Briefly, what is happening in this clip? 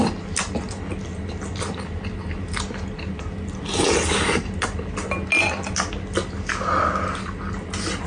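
Eating sounds: chewing and crunching bites of a toasted ham sandwich, with occasional slurps of crab and corn soup from a plastic spoon. The sounds come in short, irregular bursts, with a few louder ones among many soft clicks.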